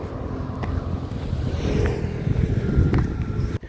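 Wind noise on the microphone with road traffic going by, growing a little louder about two seconds in.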